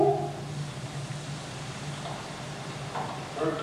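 A field recording of a short voice-like call, which the presenter attributes to a Sasquatch, played back through lecture-hall speakers: one loud hooting call at the start, then fainter vocal sounds about three seconds in, over a steady low hum.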